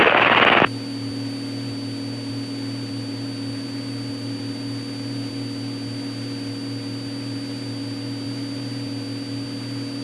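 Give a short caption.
Steady low hum of a Cessna 206 Stationair's six-cylinder engine and propeller in flight, heard faintly.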